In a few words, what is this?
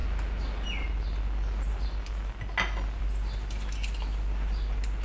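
plastic bag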